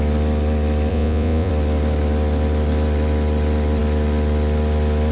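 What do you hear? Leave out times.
A motor boat's engine running at a steady speed, giving an even, low hum of unchanging pitch.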